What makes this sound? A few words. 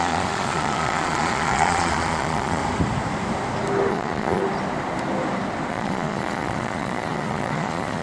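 bus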